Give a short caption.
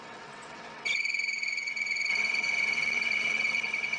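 Metal lathe running with a steady hum.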